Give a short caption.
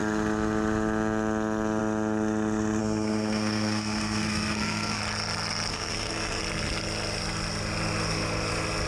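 Helio Courier single-engine propeller plane going to full power for takeoff.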